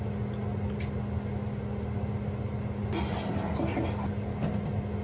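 Steady low machine hum with a single click about a second in and a short stretch of rustling about three seconds in.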